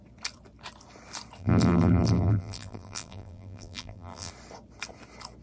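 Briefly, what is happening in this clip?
Close-up chewing and biting of charred pan-fried sausage pancake, with many short sharp mouth clicks and smacks.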